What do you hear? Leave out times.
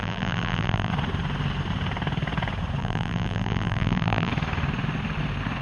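AH-64 Apache attack helicopter flying low past, its rotor beating rapidly over the engine noise.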